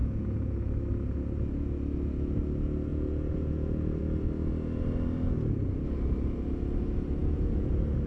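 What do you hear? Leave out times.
Suzuki V-Strom 650's V-twin engine running steadily under the rider on the road.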